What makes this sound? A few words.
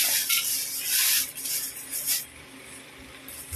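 clothes rustling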